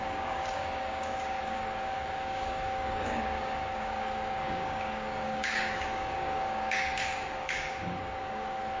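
Clicks and taps from handling a three-gang wall switch and pliers while wiring it: four sharp clicks between about five and a half and seven and a half seconds in. A steady hum runs underneath.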